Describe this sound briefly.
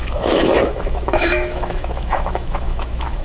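Close-miked eating of spicy noodles: a person slurping them up and chewing.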